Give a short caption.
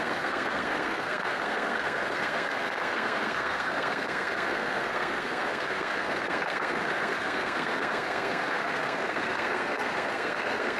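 Steady heavy rain falling.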